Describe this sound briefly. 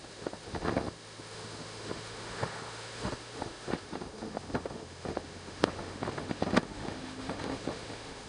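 Wind rushing and buffeting against the microphone of a BMW touring motorcycle at road speed, with frequent short gusts over the low, steady hum of the engine.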